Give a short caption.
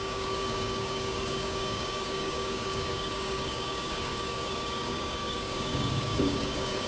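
Cordless drill boring holes in the metal of a snowplow truck's salt spreader hopper.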